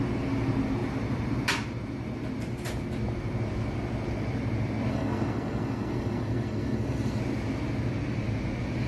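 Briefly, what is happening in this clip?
Steady low machine hum.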